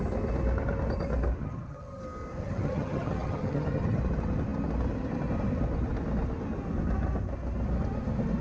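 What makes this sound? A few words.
track loader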